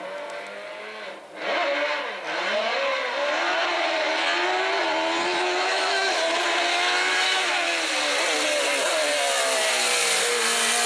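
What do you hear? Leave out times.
Sports-prototype race car engine at full throttle on a hill climb, its pitch climbing through each gear and falling back at the shifts and when it lifts off for bends.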